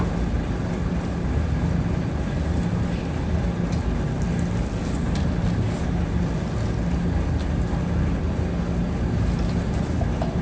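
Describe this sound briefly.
A steady low hum runs throughout, with faint clicks and rustling of hands handling food.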